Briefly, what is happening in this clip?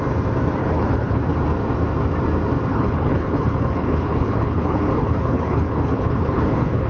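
Pakistan Railways GEU-40 diesel-electric locomotive idling at a standstill: a steady deep engine rumble with a faint constant hum.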